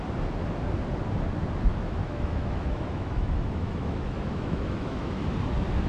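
Steady rushing of Whangarei Falls, with low wind buffeting on the microphone and a single thump about one and a half seconds in.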